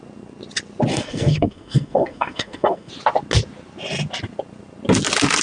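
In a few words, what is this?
card pack wrapper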